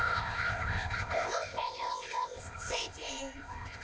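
A run of honking, goose-like calls that slide up and down in pitch, over a steady low rumble, with higher wavering chirps before the honks begin.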